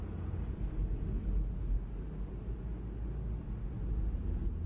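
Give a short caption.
Heavy trucks rumbling along a dirt road, heard from inside a moving vehicle's cab: a steady deep engine-and-tyre rumble, swelling several times as oncoming trucks pass.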